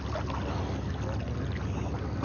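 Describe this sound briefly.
Water sloshing and splashing as a scuba diver moves about in shallow river water, over a steady low hum.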